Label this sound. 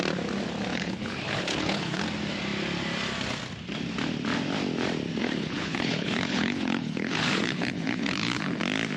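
ATV engine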